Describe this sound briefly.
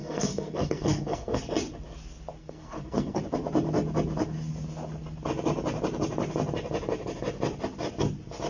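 Hand-held razor-blade scraper pressed hard against windshield glass, scraping a holographic foil registration sticker off in many short, irregular strokes. A steady low hum runs underneath.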